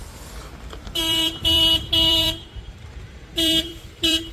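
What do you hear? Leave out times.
Car horn honking.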